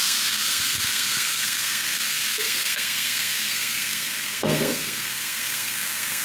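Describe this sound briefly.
Clearly Canadian strawberry soda fizzing over ice in a glass.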